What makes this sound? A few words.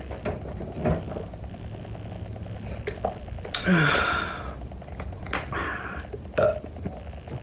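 burp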